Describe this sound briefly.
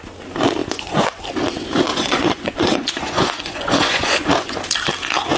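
A person biting and chewing mouthfuls of matcha shaved ice, a dense, unbroken run of crisp crunches.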